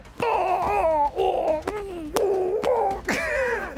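Men laughing and making long, gliding playful vocal sounds, with a few sharp knocks in between.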